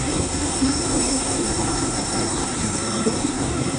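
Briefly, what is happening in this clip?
Thameslink Class 700 electric multiple unit running slowly along a station platform: a steady electric hum over the rumble of wheels on rail.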